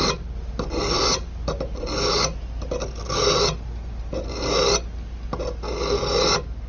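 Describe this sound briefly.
Whetstone rubbed back and forth along the wet steel blade of a rubber-tapping knife.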